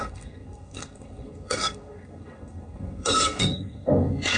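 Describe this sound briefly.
A spoon clinking and knocking against a metal pot and a ceramic serving bowl as fish curry is dished up. The clinks come irregularly, each short and ringing briefly.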